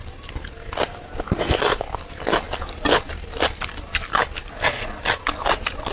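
Crunching and chewing of a raw cucumber slice, picked up close: a run of short, irregular crisp crunches.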